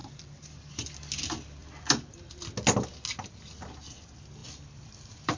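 Knives scraping scales off whole fish and knocking against a wooden cutting table: a handful of short, sharp knocks and scratches, the loudest about two and three seconds in, over a steady low hum.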